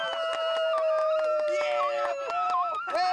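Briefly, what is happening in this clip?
Men's long, drawn-out celebratory yells, each held note sliding slowly down in pitch.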